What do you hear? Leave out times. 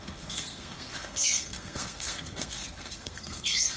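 Xoloitzcuintle puppies play-fighting.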